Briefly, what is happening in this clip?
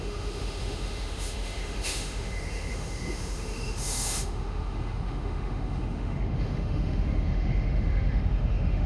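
Norfolk Southern EMD SD40E No. 6311's diesel engine working hard as the locomotive shoves a string of gondolas.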